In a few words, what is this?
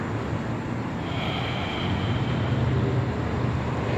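traffic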